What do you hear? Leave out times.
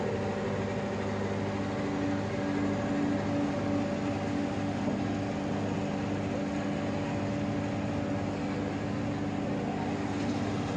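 Silage baler and bale wrapper running steadily: a continuous mechanical rumble with a steady hum while a round bale of chopped fodder is turned and wrapped in plastic film.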